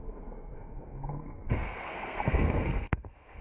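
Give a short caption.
Muffled water sloshing and gurgling against a camera held just at and under the sea surface, with uneven low rumbling surges; the tone changes abruptly a few times.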